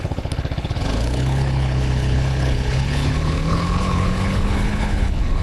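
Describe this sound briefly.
BMW G 310 R's single-cylinder engine running under way, heavily mixed with wind rushing on the microphone.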